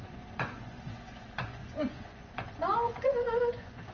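A knife chopping fresh dill on a cutting board, a few separate strokes about a second apart, over the low sizzle of fish frying in the pan. Near the end comes a short voiced sound that rises in pitch and then holds.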